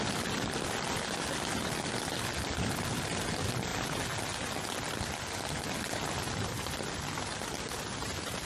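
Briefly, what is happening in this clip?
Steady rain falling on a tarp tent roof, with many single drops ticking against the fabric.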